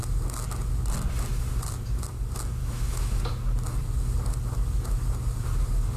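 Volume control of a vintage Sansui stereo receiver being turned up and down, heard through the speaker as scattered short crackles and clicks over a steady low hum. The pot's static is mostly cleared by DeoxIT, with a little crackle left, which the owner puts at about 90% gone.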